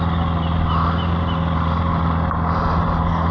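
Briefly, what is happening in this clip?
Steady low hum of a distant motor, made of several steady tones.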